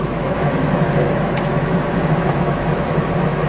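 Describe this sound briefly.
Fish curry with coconut milk boiling hard in an aluminium pan on a gas stove: a steady, loud rush of bubbling over the constant hum of the kitchen.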